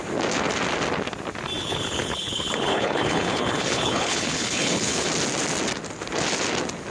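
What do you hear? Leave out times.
Wind rushing over the microphone of a moving motorcycle, with the bike's running and road noise underneath and a few short high tones.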